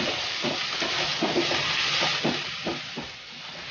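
Sliced onions and whole spices sizzling as they fry in hot ghee and oil in a nonstick pan, stirred with a wooden spatula that scrapes the pan in irregular strokes. The onions are being sautéed until soft.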